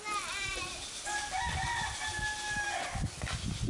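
A rooster crowing once: a short wavering opening, then one long held note that fades out about three seconds in. Low rumbling noise comes in partway through, with a low thump near the end.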